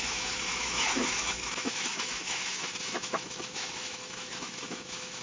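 Thin disposable plastic gloves rustling and crinkling as hands knead and toss seasoned rice with seaweed in a bowl, with a few faint clicks.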